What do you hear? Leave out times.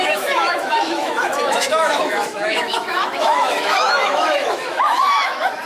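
Crowd chatter: many people talking over one another in a large room.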